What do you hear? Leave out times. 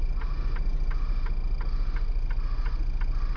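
Box truck's diesel engine running at low speed under light load, heard from inside the cab as the truck is manoeuvred back toward a loading dock, with a fast, even ticking over the low engine sound.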